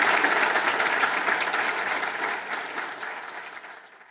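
Audience applauding, a dense spatter of many hands clapping that fades away near the end.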